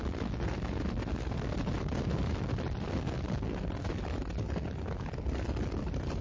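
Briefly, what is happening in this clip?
Loud wind buffeting the microphone of a phone held out of a moving car, over the car's low road rumble.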